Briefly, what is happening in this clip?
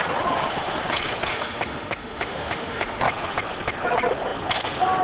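Ice hockey play: skate blades scraping the ice and sticks and puck clacking many times, with short shouts from players and spectators.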